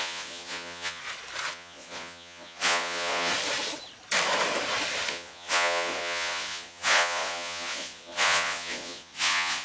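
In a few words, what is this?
hoe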